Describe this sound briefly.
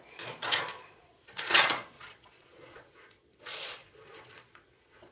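Handling of a Barrett 99-1 single-shot bolt-action rifle being readied to fire.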